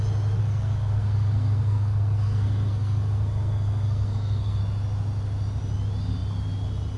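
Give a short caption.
X525 quadcopter's four Turnigy D2830-11 1000kv brushless outrunner motors spinning 10x4.5 props in flight, a steady buzzing hum.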